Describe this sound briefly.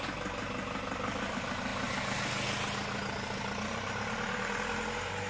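Loaded pickup truck's engine running as the truck pulls away and drives off.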